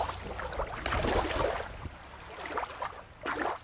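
Shallow river water lapping and splashing at the shoreline in irregular gushes; about two seconds in, the sound switches to a different recording with a few softer gushes of water noise.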